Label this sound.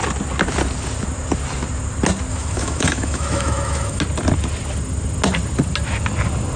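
splice closure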